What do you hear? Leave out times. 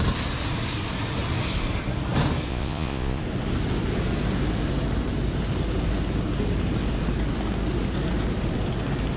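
Steady airport apron noise: a low rumble of aircraft and ground equipment running.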